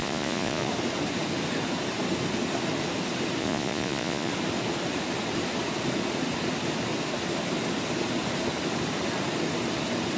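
Small river cascades rushing over rocks into a pool: a steady, even rush of water.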